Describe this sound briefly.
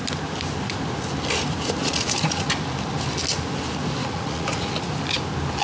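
Light scratching and tapping as a kitten moves inside a closed cardboard box, nudging the lid.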